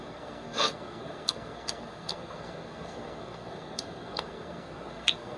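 Chewing crispy fried chicken: a handful of short wet clicks and crunches at irregular spacing, the loudest about half a second in and near the end, over a steady low background hum.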